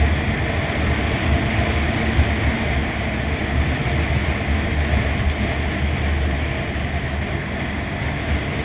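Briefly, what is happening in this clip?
ATV engine running steadily under way on a dirt trail, with wind noise on the microphone and a constant low rumble.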